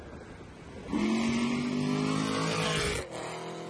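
Car engine pulling hard under throttle for about two seconds, its pitch climbing slowly, then dropping off abruptly to a lower, steady running note.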